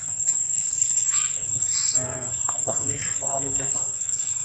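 Insects keep up a steady high-pitched drone in the forest. From about two seconds in, people's voices talk indistinctly in the background.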